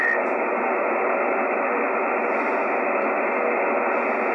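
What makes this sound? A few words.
radio static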